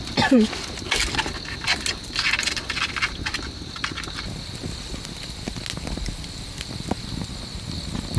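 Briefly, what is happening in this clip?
Sticks and kindling being handled and snapped while a small wood fire is lit and built up in a stone hearth.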